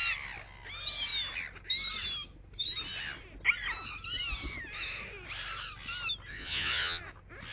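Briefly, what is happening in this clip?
A flock of gulls squawking as they squabble over hand-fed bread.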